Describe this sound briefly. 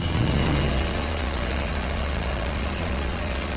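EZ Boardwalk 40 portable band sawmill: its gas engine idles.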